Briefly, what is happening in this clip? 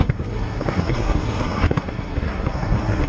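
Motorcycle riding: wind rushing over the microphone with the engine running underneath.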